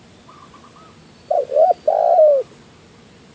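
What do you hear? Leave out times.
Spotted dove cooing.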